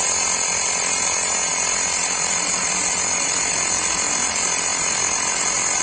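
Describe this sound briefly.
Xiaomi portable electric tyre inflator running steadily, pumping air into a motorcycle tyre that had been let fully down, with a continuous even motor-and-pump sound.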